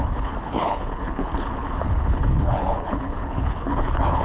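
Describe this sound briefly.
Wind rumbling on the microphone while a mountain bike rolls along a dirt singletrack, with tyre noise and small clicks and rattles from the bike.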